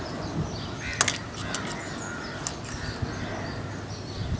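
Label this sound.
birds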